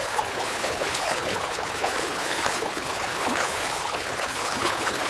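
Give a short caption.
Shallow rocky stream running and rippling over stones in a steady rush of water.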